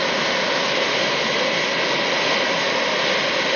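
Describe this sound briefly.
Jet engines of an OC-135B Open Skies aircraft running at low taxi power: a steady high whine over a broad, even rush.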